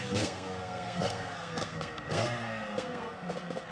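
Yamaha DT 125 two-stroke single-cylinder engine being blipped on the throttle: its pitch rises, then slides back down several times, with a few sharp ticks in between.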